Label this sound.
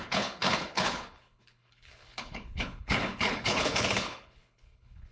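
hammer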